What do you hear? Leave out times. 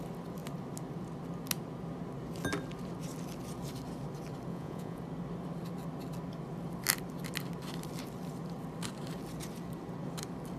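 Serrated knife slicing into the skin of a ripe prickly pear, giving a few short sharp clicks and small scrapes.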